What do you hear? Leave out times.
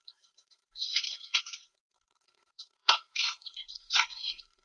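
Cellophane-wrapped trading-card pack crinkling and cardboard box rustling as the pack is pulled out of its box and handled. The sound comes in several short crinkly bursts.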